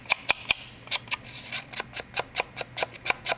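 Sponge dauber dabbed in quick repeated strokes to ink the edges of cardstock: a fast run of light taps, about five a second, with a short pause about half a second in.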